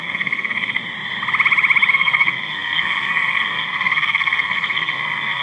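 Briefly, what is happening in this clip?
Summer night chorus of frogs and insects.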